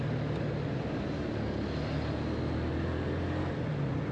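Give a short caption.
Motorcycle engine running under way, its pitch rising and falling as the rider accelerates and eases off, over steady wind and road noise.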